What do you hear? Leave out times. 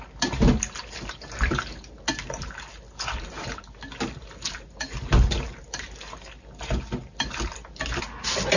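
Kitchen scissors snipping dried red chili peppers into a glass bowl, a long run of sharp, irregular clicks.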